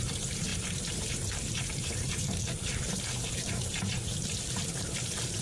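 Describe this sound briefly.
Garden hose water running over a cleaned blue crab and splashing into a utility sink, rinsing out the body cavity.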